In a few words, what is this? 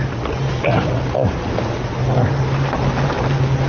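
wild boar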